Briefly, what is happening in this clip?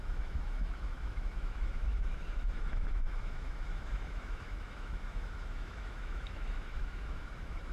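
River water rushing over a shallow riffle around a moving canoe, a steady noisy wash with a low rumble underneath.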